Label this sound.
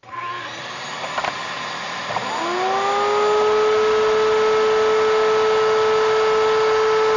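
router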